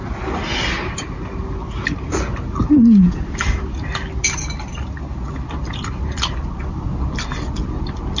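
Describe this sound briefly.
Close-up eating sounds of spicy instant noodles: soft chewing, slurping and scattered small clicks.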